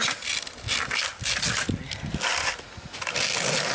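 Skateboard wheels rolling over rough asphalt, with several sharp knocks of the wooden board and shoes. The rolling noise grows louder near the end.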